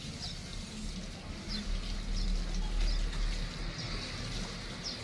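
A small bird chirping repeatedly, short high falling notes about once a second, over a low rumble that swells in the middle.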